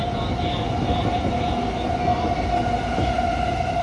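Seibu 2000-series electric commuter train running, heard from the driver's cab: a steady rumble of wheels on rail with a steady high whine held throughout.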